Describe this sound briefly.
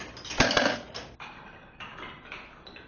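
Glass marbles clattering down a wooden marble run: a quick series of sharp knocks and clicks as they drop through wooden block chutes and zigzag ramps.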